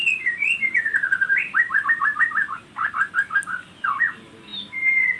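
A songbird singing: whistled notes that slide up and down, followed by a quick run of short repeated chirps, about five a second.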